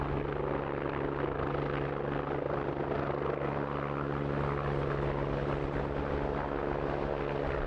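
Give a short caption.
Twin-turbine AgustaWestland AW109 air-ambulance helicopter hovering and manoeuvring low over the ground, its rotor and turbines running with a loud, steady drone of several held tones that does not change throughout.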